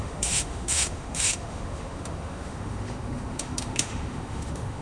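Hands working on a car's front strut and suspension: four short rasping strokes about half a second apart, then a few light clicks.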